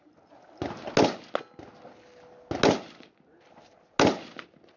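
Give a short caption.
Gunshots at a steady pace from a competitor shooting a stage some distance away.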